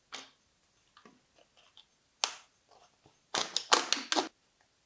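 Scissors cutting a thin plastic bottle: a few single snips and crackles of the plastic, then a quick run of four or five sharp snips near the end.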